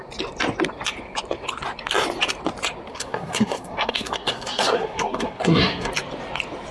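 Close-miked eating: a person chewing and biting through a chicken curry meal with rice, a dense run of wet mouth clicks and smacks, with one louder wet sound about five and a half seconds in.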